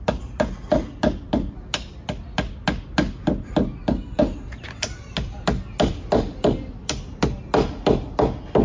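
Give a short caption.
Hammer tapping plastic wall anchors into pre-drilled holes in a post.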